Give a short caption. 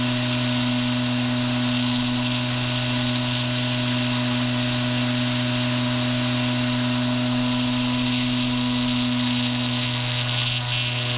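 Electric motor and propeller of an E-flite Apprentice S 15e RC trainer plane in flight, heard from on board: a loud, steady drone with a whine at a constant throttle, over a hiss of rushing air.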